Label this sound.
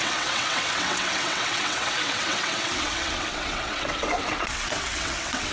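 deep frying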